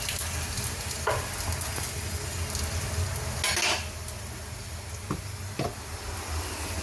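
Metal utensils clinking against cookware in a handful of separate clinks, the loudest a quick double clink about three and a half seconds in, over a light sizzle of hot frying oil that thins out after that and a low steady hum.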